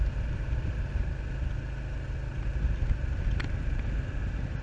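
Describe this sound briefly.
Honda Cross Cub 110's air-cooled single-cylinder engine running steadily at cruising speed, mixed with a low rush of wind on the microphone.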